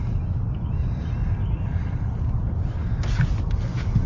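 Steady low outdoor rumble with a few faint bird chirps in the first half, and a brief clatter of clicks about three seconds in.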